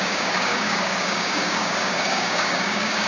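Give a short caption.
Steady rush and splash of water from an indoor koi pond's jet and waterfall return pouring back into the pond.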